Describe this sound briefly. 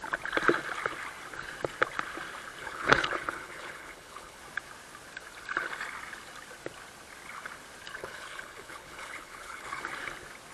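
Lake water lapping and sloshing against a floating wakeboard right at the water surface, with irregular louder splashes and small knocks.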